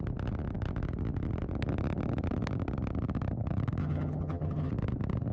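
Atlas V rocket's RD-180 first-stage engine during ascent, heard from the ground as a loud, steady low noise with continual crackling.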